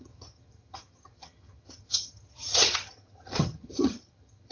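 Close eating sounds: chewing and wet mouth noises as rice and chicken curry are eaten by hand, in about five short bursts, the loudest about three seconds in.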